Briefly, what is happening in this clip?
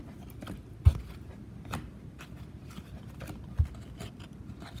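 Hockey trading cards being thumbed through by hand: faint scattered clicks and slides of card stock against card stock.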